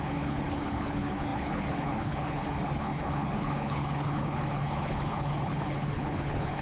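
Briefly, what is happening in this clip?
An electric train running at speed, heard from inside a carriage: a steady rush of running noise from the wheels and rails.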